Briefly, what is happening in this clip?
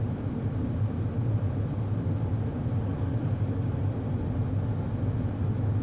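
Toyota Tacoma pickup's engine idling steadily: an even low hum.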